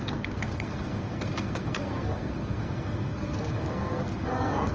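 Backyard chickens: a few faint clicks and short chirps over a steady low hum, then a brief wavering hen cluck from about three and a half seconds in.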